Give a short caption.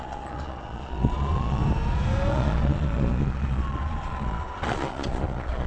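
Wind buffeting a GoPro's microphone: a loud, steady low rumble.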